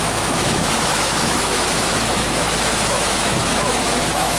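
Steady rushing of water churned up by a boat under way, its wake foaming behind it.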